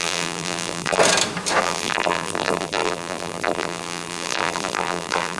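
Hands handling cables and parts inside a computer case: scattered light knocks and clicks with rubbing between them, the sharpest knocks about a second in and about four and a half seconds in.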